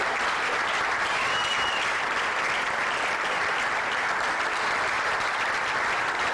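Audience applauding steadily, with one brief high cheer about a second in.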